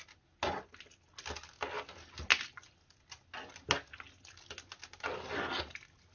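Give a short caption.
Hands squeezing and stretching a bead-filled slime, Goooze Candy Flossuccino.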